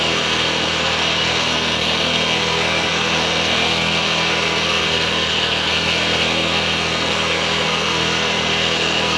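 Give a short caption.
Pocket bike's small engine running steadily under way.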